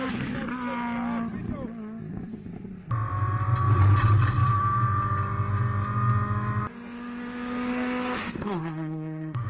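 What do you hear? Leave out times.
Subaru WRX STI rally car's turbocharged flat-four engine at high revs, its pitch climbing and dropping again and again as it shifts through the gears.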